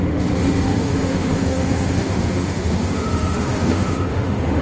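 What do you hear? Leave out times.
Steady machinery hum and noise of a factory floor.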